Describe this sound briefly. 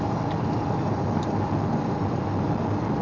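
Steady engine, tyre and wind noise inside the cabin of a Pontiac Grand Prix GXP cruising at speed, with no marked revving.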